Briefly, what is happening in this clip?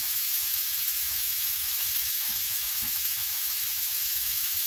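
Chopped onions frying in vegetable oil in a non-stick pan, a steady sizzle.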